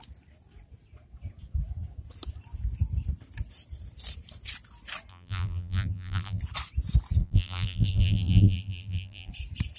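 Hands breaking and scraping clods of wet mud around a hole in the ground, a run of short crunches and scrapes that grows busier in the middle.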